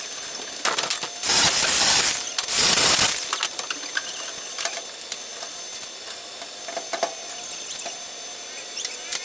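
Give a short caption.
Arc welding on a steel-frame column: two short bursts of crackling.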